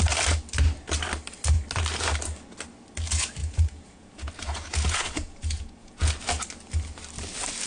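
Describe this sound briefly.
Upper Deck hockey card foil packs crinkling as they are handled out of a cardboard hobby box, with several sharp knocks on the table.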